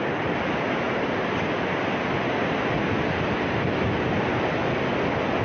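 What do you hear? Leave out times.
Ocean surf breaking on a sandy beach: a steady wash of wave noise.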